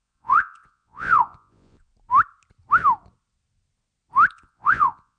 Sound effects > Human sounds and actions
Catcalling whistle - SM57
Don't do this to people. Recorded with a SM57 and A2WS windcover, using a Tascam FR-AV2. Recorded indoors, in my bedroom which has way more reverb than id like... Date : 2025 05 26 I'm a mid 20s male if that's of any relevance.
male, Shure, cat-call, Sm57, whistling, cat-calling, Indoor, 20s, FR-AV2, A2WS-Windcover, whistle, 2025, Tascam